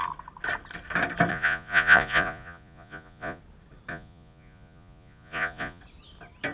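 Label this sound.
dove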